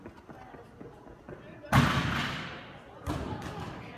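A gymnast's run-up on the vault runway, then a loud bang about two seconds in that rings on and fades over about a second: feet striking the vault springboard. A second, weaker thud follows a little over a second later.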